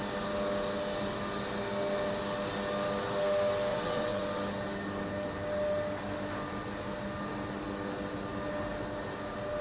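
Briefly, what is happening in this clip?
Müller Martini Tigra perfect binder running: a steady mechanical drone of several constant hum tones under a hiss.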